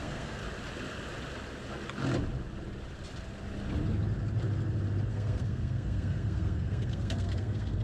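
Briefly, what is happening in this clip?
Outboard motors driving a small fishing boat under way, with wind and water rushing along the hull.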